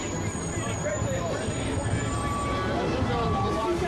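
City street traffic with a heavy vehicle going by, under people talking nearby. A thin, high, steady tone runs through the first half.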